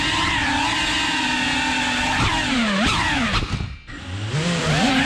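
FPV quadcopter motors and propellers whining, steady at first, then swooping rapidly up and down in pitch as the throttle changes. The sound drops nearly out about four seconds in as the throttle is cut, then spins back up from a low pitch.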